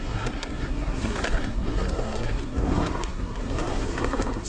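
Mountain bike ridden on a dirt trail: wind noise on the microphone over the rumble of the tyres, with scattered clicks and rattles from the bike.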